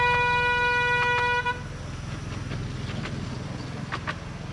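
Miniature railway locomotive's horn sounding one long steady toot of nearly two seconds, over the low steady running of an engine.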